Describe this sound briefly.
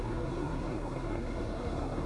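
200cc Polaris quad bike engine running under way.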